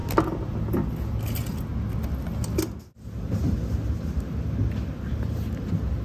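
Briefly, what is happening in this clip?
Light clinks and clatter of utensils over a steady low hum.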